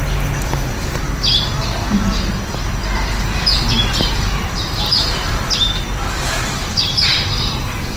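Small birds calling in the background: several short, high calls scattered through, over a low steady hum.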